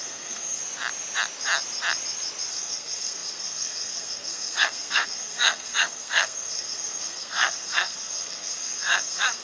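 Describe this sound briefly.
Land hermit crab stridulating, a 'gyuu gyuu' sound made by rubbing its inner legs against the inside of its shell.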